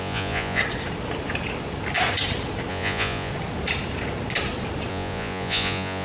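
Close-up eating sounds: instant ramen noodles slurped off a fork, with about ten short, sharp mouth smacks and clicks at uneven spacing, the loudest near the middle and at the very end.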